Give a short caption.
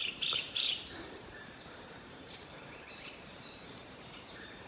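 Steady high-pitched drone of insects in the forest.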